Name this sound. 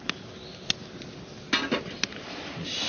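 pouring water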